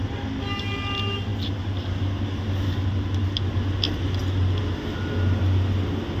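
Steady low hum of vehicle traffic, with a short vehicle horn toot about half a second in. Two faint clicks come a little past halfway.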